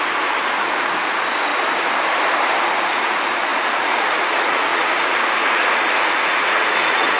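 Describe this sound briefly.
Steady rushing outdoor background noise.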